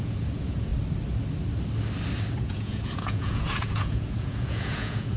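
Mostly quiet room tone, with a few faint clicks and a soft paper rustle as a picture book's page is turned near the end.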